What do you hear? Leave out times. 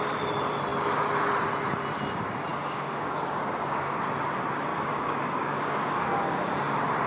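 Narrow-body jet airliner passing.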